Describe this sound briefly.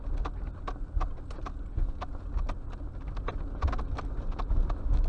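Four-wheel drive driving over a rough sandy track.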